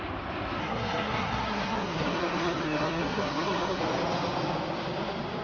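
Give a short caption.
Boeing 737 airliner's jet engines passing low overhead on landing approach.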